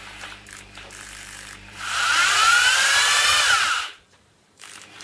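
Draper two-speed electric drill running: a low, steady hum, then about two seconds in it speeds up into a loud whine that rises and falls before cutting off about four seconds in. The owner takes this as the second gear now gripping, a sign that the selector washer is a bit too tall.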